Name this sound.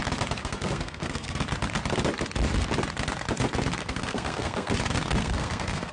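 fireworks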